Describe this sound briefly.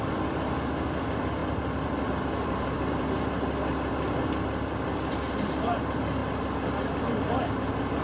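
City bus idling at the curb: a steady engine hum with street noise, and faint voices in the background.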